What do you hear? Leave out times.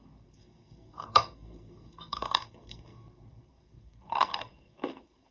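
Close-miked biting and chewing of a dry white chalky lump: a few sharp crunches.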